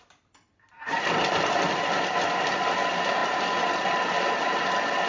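Thermomix TM6 blades spinning at speed 5 for a five-second chop of onion into a breadcrumb mixture: a steady motor whine that starts about a second in and holds at an even level.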